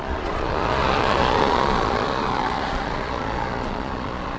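A car driving past: its tyre and engine noise swells, is loudest about one and a half seconds in, then fades away.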